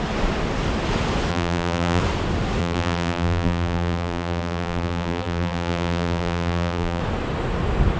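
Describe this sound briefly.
Ocean surf breaking and washing over the jetty rocks: a steady wash with a few louder surges, and wind rumbling on the microphone.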